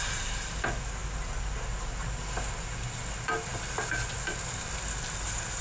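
Wooden chopsticks stirring pork belly in an aluminium pot, tapping the pot a few times, over a faint sizzle of the pork simmering in its braising liquid.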